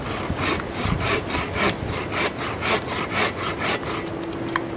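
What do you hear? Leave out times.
Dry branches being handled and broken, with rustling and several sharp cracks as the wood snaps.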